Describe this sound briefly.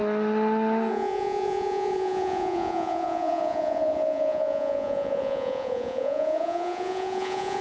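Rally car engine revving hard, its pitch climbing and dropping repeatedly with gear changes and lifts off the throttle.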